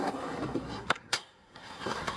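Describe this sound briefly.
Skateboard wheels rolling over concrete.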